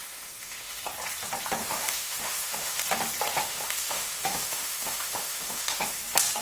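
Chopped onions and curry leaves sizzling in hot coconut oil in a nonstick kadai, with a spatula scraping and tapping against the pan as they are stirred from about a second in.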